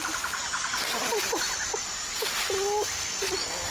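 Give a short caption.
Several short, pitch-bending animal calls, some with a paired upper tone, over a steady high insect whine and the crackle of dry leaf litter being disturbed.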